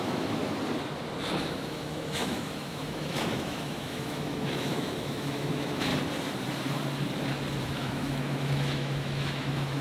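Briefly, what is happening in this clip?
Motorboat engines running hard through surf, with wind buffeting the microphone.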